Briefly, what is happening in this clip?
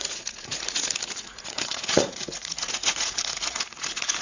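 Clear plastic zip bag crinkling and rustling as hands work it open around a small brass lock cylinder.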